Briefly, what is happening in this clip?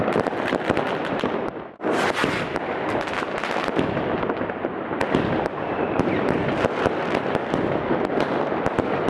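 Many consumer fireworks and firecrackers going off at once: a dense, continuous crackle of bangs and pops.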